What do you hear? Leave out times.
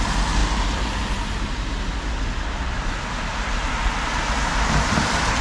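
Cars passing on a wet road.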